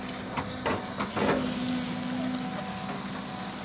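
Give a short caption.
Caterpillar 313D2 hydraulic excavator's diesel engine running steadily under work, with repeated knocks and clanks of the bucket digging soil and plant debris.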